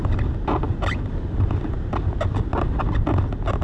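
Irregular light clicks and taps, several a second, over a steady low rumble of wind.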